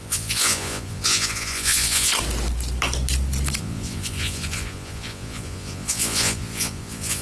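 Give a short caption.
Plastic slime tubs being handled and opened: scattered sharp clicks and taps of the plastic, with a few short rustling stretches as slime is pulled from a tub and dropped into a glass tray.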